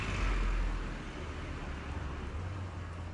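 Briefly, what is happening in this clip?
A motor vehicle passing close by on a city street.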